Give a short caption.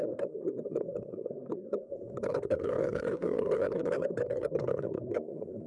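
Underwater sound of a scuba diver breathing through a regulator.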